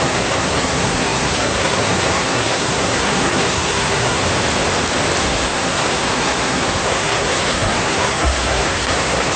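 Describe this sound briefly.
Steady rain on the tent canopy, heard from inside the tent, with a few light knocks as camping gear is handled.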